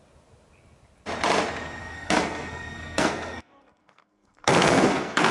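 Gunfire in street combat: three loud reports about a second apart, each trailing off in echo. After a brief gap, two more loud reports come near the end.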